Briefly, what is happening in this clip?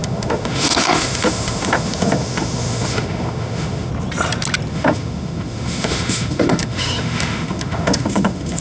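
Kayak on open water: a steady low wash of water against the plastic hull, with scattered sharp knocks and clicks from fishing gear on the boat.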